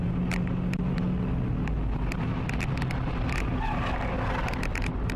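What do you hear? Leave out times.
Car engine and road noise.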